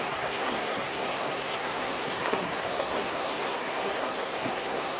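Shallow creek flowing steadily over rocks and stony riffles, a constant rushing of water.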